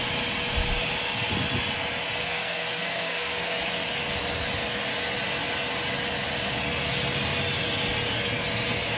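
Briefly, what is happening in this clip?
Pet power dryer (high-velocity blower) running steadily: a continuous rushing hiss with a constant motor hum underneath.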